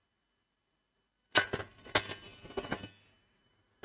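Small cut wooden pieces knocking against each other and on the workbench as they are handled. After near silence, a short run of sharp knocks and clatter begins about one and a half seconds in and lasts about a second and a half.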